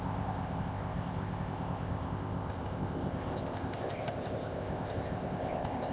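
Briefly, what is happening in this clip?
Steady road traffic noise, a continuous low rumble with no distinct events.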